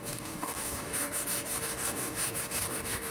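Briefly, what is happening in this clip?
Paper towel rustling and crinkling as small lead airgun slugs are handled and rolled in it.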